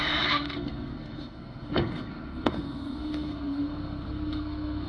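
Backhoe loader's engine running steadily while the bucket digs, a low rumble with a steady hum. There is a short rush of noise at the start and two sharp knocks about two seconds and just under three seconds in.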